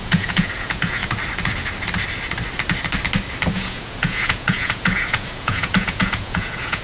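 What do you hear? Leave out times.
Pen stylus tapping and scratching on a drawing tablet as handwriting is written: a string of faint, irregular clicks and short scratches.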